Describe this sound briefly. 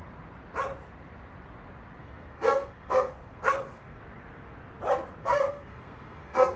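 Rottweiler barking in short clusters of two to four sharp barks, with pauses between clusters.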